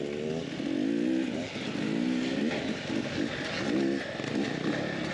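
Two-stroke enduro dirt bike engine being ridden with the throttle worked on and off, its pitch rising and falling every second or so.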